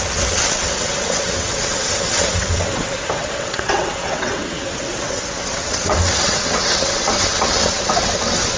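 Hake burgers and shredded cabbage sizzling in hot oil in two pans, a steady hiss that eases a little in the middle and picks up again, with a few light clicks of utensils.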